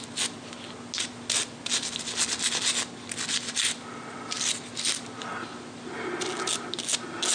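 Toothbrush bristles scrubbing a small metal sewing-machine bobbin-winder part coated in dish soap: quick, irregular scratchy strokes, some louder than others.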